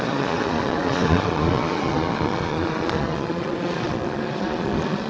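A steady engine drone with a pitched hum, slowly fading toward the end, with a single thump about a second in.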